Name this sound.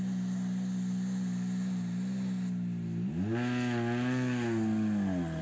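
rally car engine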